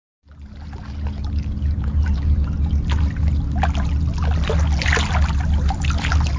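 Water trickling and splashing over a low steady hum, fading in about half a second in.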